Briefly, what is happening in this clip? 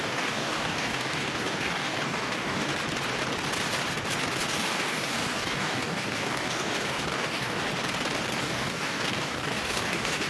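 Steady wind rush on the microphone of a Yamaha Lander 250 motorcycle riding at road speed, with road and engine noise beneath.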